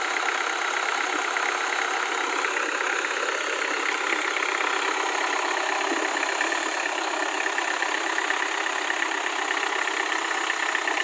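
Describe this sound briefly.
Engine of a homemade articulated four-wheel-drive off-roader (a karakat) running steadily at low revs.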